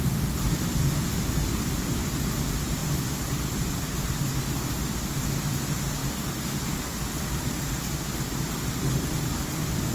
Soundscapes > Nature
STORM-Samsung Galaxy Smartphone, CU Thunderstorm, Heavy, Rain, Cicadas, Crickets Nicholas Judy TDC
Heavy thunderstorm and rain with cicadas and crickets.
cicadas, crickets, heavy, Phone-recording, rain, thunder, thunderstorm